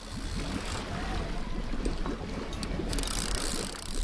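Heavy wind rumble buffeting a GoPro's microphone, over the steady low drone of the fishing boat's engine.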